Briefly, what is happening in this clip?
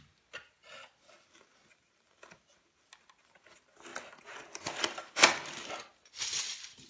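Clicks, rubbing and scraping of an Electrolux UltraOne bag vacuum cleaner being opened and its full dust bag, with a cardboard collar, pulled out.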